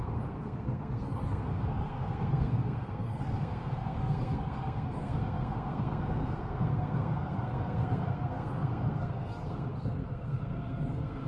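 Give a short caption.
Interior running noise of a Kawasaki Nippon Sharyo C751B metro car: a steady rumble of wheels and running gear under a motor whine whose several tones slowly fall in pitch, as the train eases its speed.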